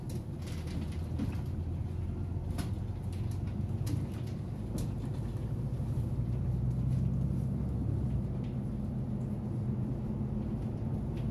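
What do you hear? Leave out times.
City bus running along the road, heard from inside the passenger cabin.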